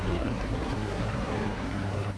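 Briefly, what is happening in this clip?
Multirotor camera drone's motors and propellers humming steadily, heard from the drone's own microphone.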